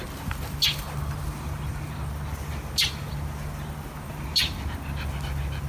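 A bird giving a short, sharp alarm call three times, about two seconds apart, scolding a dog that is near its nest.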